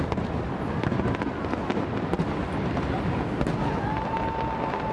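Large aerial fireworks display: continuous booming rumble thick with crackling pops. A steady high tone comes in about four seconds in and holds.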